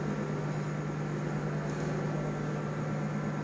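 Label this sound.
hum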